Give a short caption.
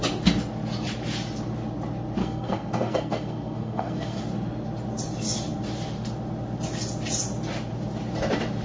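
Cooking sounds: scattered clinks and knocks of containers and utensils being handled, over a steady hum.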